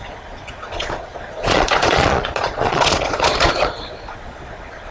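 A person crunching a crisp tortilla chip in the mouth, a dense run of crunches from about two to four seconds in.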